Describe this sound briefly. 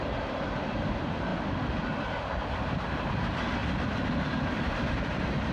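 CN freight train of tank cars and covered hopper cars passing, a steady rumble and clatter of wheels on the rails.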